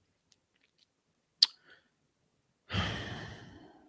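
A man's long sigh near the end, breathy and fading out over about a second. A single sharp click, like a mouse button, comes about one and a half seconds in against near silence.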